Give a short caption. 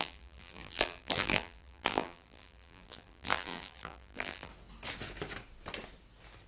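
A deck of reading cards being shuffled by hand.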